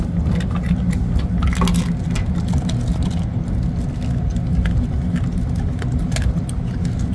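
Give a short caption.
Steady low drone of a ship's engine.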